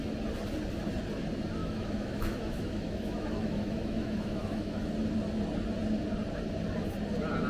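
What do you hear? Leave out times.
Busy warehouse-store ambience: a steady low hum of refrigeration and ventilation machinery under indistinct shoppers' chatter.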